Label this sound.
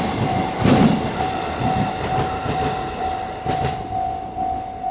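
level crossing bell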